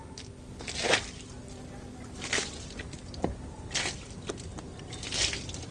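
Water thrown from a plastic bucket splashing against a boat hull in short dashes, about five splashes roughly a second and a half apart, rinsing hull cleaner off the waterline.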